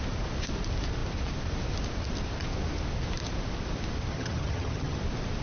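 Light, irregular clicks and taps of hands arranging scrapbook materials, a ribbon and a small metal charm on a paper journal page, over a steady low background rumble.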